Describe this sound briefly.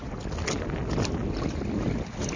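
Wind buffeting the microphone on a small wooden fishing boat at sea, with water washing around the hull in choppy waves. A few brief sharp sounds are scattered through the steady rush.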